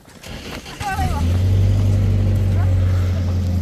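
A low, steady motor hum starts suddenly about a second in and holds without change. Just before it there is a brief high-pitched voice call.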